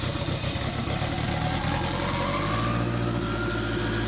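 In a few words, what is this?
car engine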